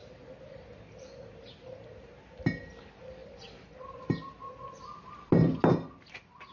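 A 30 kg steel anvil clanking on concrete as it hangs from and is set down with a garden hose: two lighter knocks, then two loud clanks close together near the end. Birds chirp faintly in the background.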